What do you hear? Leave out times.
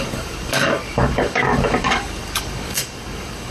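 Scattered light clicks and knocks of a crochet hook and hands against a wooden tabletop while yarn is handled.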